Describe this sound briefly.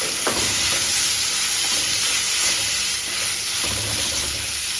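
Shallots and tomato sizzling steadily in coconut oil in an earthen clay pot as they are stirred and tossed, with a few dull low thuds now and then.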